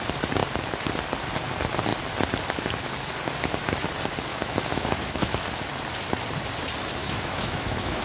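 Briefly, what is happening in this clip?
Heavy rain falling steadily.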